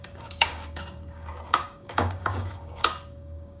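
A spoon clinking against a ceramic plate and plastic containers while sugar and cornstarch are spooned onto diced raw chicken, giving about six sharp taps with brief ringing. A faint steady hum runs underneath.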